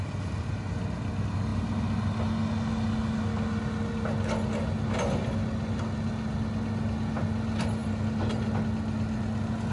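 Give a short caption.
Hitachi ZAXIS 210LC long-reach excavator's diesel engine running steadily.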